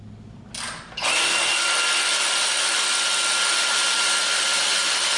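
Cordless electric ratchet running: a short blip about half a second in, then a steady whir with a high whine for about four seconds, spinning a bolt out of the engine, stopping at the end.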